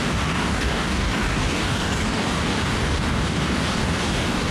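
Steady, even rushing outdoor ambience in woodland, with no distinct events.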